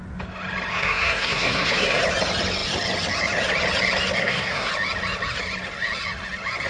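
Toy remote-control jeep's small electric motor and gears whirring steadily as it drives, starting about half a second in.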